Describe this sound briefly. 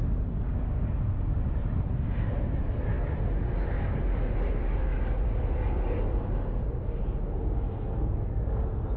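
Steady road and wind noise of a car driving, with a constant low rumble.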